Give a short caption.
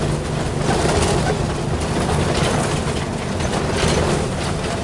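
Ride-on backyard railroad locomotive running along the track: a steady low engine hum with irregular knocks and rattles.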